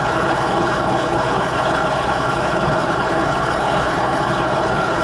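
Farm tractor engine running steadily as the tractor drives across pasture.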